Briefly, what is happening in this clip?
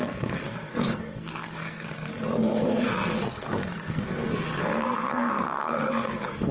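Lions snarling and growling in several bouts.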